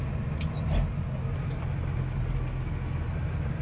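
Semi tractor's diesel engine running steadily while driving, heard inside the cab with road noise. There is a sharp click a little over half a second in and a low thump about a second in.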